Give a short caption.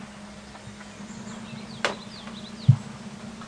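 Scattered footsteps and knocks on wooden deck boards, a few dull thumps and several sharp clicks.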